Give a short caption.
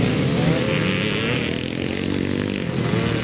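Vintage twinshock motocross bikes racing, their engines revving up and down continuously, the pitch rising and falling again and again as they accelerate, shift and pass.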